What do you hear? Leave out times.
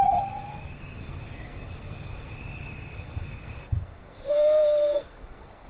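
Owls hooting, in several recordings one after another. It opens with quick runs of short hoots over a low rumble.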